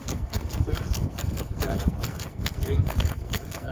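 Rapid footfalls of running shoes on packed dirt, a quick, even patter of several steps a second, as an athlete sprints in place against a resistance harness.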